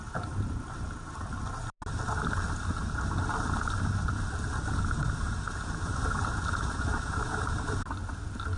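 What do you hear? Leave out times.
Water rushing and splashing past the hulls of a sailing catamaran under way at speed, with a low rumble.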